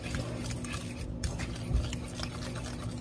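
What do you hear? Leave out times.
A fork stirring eggs, sugar and salt in a ceramic mixing bowl by hand, with a steady run of quick light clicks and scrapes as the tines strike and drag along the bowl.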